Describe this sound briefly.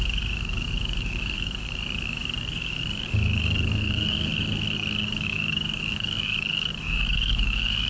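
Background ambience.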